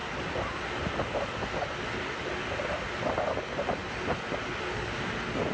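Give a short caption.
Rooftop HVAC units running with a steady rushing noise, with wind buffeting the microphone in uneven gusts.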